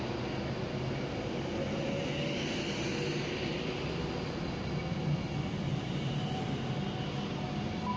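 Virgin Pendolino (Class 390) electric train at the platform: a steady hum and rush from its running equipment. A short high beep sounds near the end.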